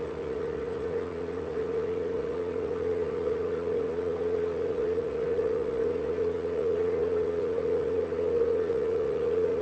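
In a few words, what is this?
airplane engine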